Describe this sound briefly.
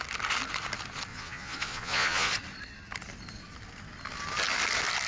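Newspaper crinkling and rustling as it is pulled off small terracotta clay pots, in two bursts with a quieter gap between. A few light sharp knocks come as the clay pieces are set down on the ground.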